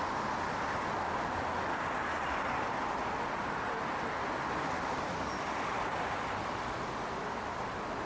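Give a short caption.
City street traffic.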